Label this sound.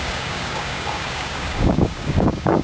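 wind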